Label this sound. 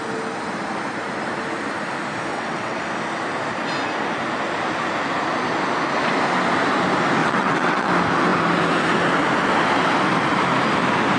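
vehicle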